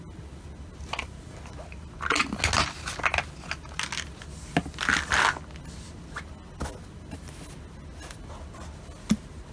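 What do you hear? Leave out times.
Hands moving plastic bottles and softgel capsules on a tabletop.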